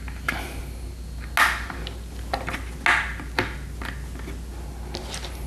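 Small clicks and light taps of crimped wire connectors being handled and pushed onto the terminals of a power jack socket in a plastic housing. The two sharpest clicks come about one and a half seconds in and about three seconds in.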